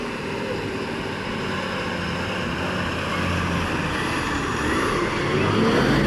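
Tata bus's diesel engine labouring up a steep, rough dirt track, growing steadily louder as the bus approaches and loudest near the end as it passes close by.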